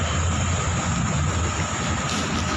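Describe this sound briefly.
Long kitchen knife slicing through the crust of a baked French bread loaf on a cutting board.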